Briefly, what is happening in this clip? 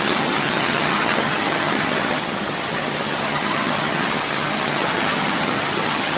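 Minoh Falls waterfall and its rocky stream, a steady rush of falling and running water.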